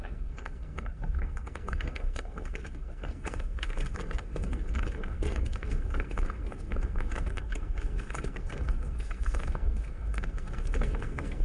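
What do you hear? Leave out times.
Jeep Wrangler driving over rough ground: a low engine and road rumble with constant rattling and crunching clicks.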